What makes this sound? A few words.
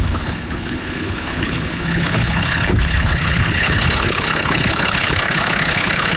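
diesel engine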